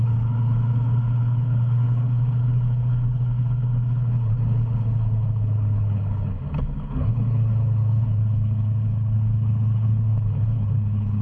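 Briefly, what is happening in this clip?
Suzuki Bandit 650's inline-four engine running on the road.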